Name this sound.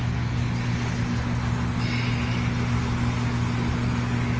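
hum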